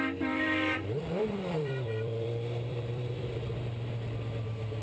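Kawasaki ZX sport bike's inline-four engine running at low parade speed, with a quick throttle blip about a second in that rises and falls in pitch before settling back to a steady drone. A horn sounds for about a second at the start.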